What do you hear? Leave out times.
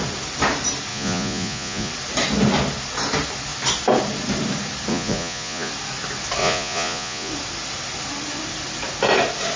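Ground meat sizzling in a frying pan on a gas stove, stirred with wooden chopsticks that knock and scrape against the pan now and then.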